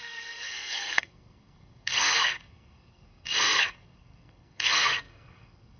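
Two cordless impact wrenches, a Milwaukee M18 Fuel Gen 2 (2767) and a Makita XWT08, driving lag bolts into wood together: a steady motor whine for about a second and a half, then four short, louder bursts about a second and a half apart.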